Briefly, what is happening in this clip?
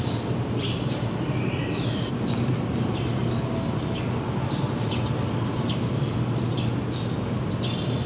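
Birds chirping.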